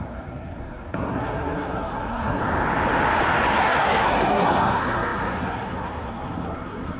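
Diesel locomotive and container freight wagons passing on the rails. The noise steps up about a second in, swells to its loudest about four seconds in as the locomotive goes by, then fades.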